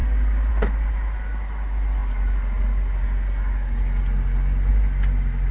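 Zetor 7011 tractor's four-cylinder diesel engine running steadily, heard from inside the cab. Two light clicks sound, one about a second in and one near the end.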